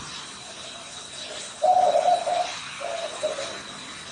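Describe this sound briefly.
A dove cooing.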